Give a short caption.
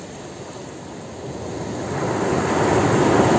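Ocean surf on a beach.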